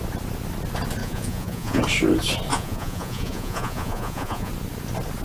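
Light clicks and ticks from a small Phillips screwdriver turning the propeller screw down into the motor's prop adapter on a micro RC plane, over a steady low hum. A short murmur of voice comes about one and a half seconds in.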